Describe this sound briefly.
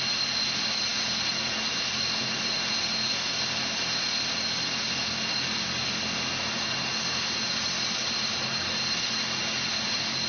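Vickers Vanguard airliner's Rolls-Royce Tyne turboprop engines running at a steady speed: loud, even engine noise with a constant high-pitched whine over it.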